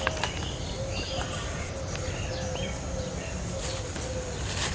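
Birds calling: one repeats a short, low note about twice a second while others chirp higher over it, with a few faint clicks.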